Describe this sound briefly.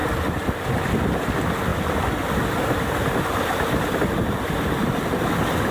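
Wind buffeting the microphone over the steady rush of water along the hull of a sailing yacht under way.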